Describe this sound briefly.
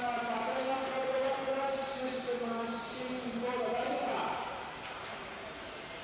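A race announcer's voice over a PA in a large echoing hall, with short high beeps at one steady pitch sounding again and again through it, the kind an RC lap-timing system gives as cars cross the line.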